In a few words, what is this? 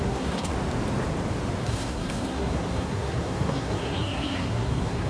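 outdoor ambience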